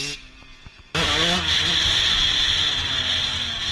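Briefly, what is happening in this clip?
Yamaha YZ 125 two-stroke motocross engine revving up and down as the bike is ridden over a rough track, heard from the rider's helmet with wind noise.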